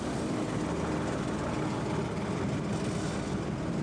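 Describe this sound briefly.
Small tour boat's engine running steadily under way, a constant drone with several low hum tones.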